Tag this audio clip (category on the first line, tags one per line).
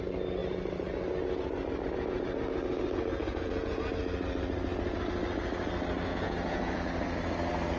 Sound effects > Vehicles
aviation
flying
helicopter